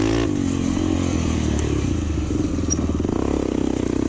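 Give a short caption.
Enduro motorcycle engine revving up and dropping back again and again as it accelerates, changes gear and eases off, with occasional short knocks and rattles.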